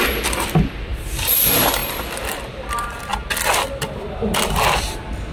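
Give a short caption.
Small plastic bags of screws being handled in a plastic bin.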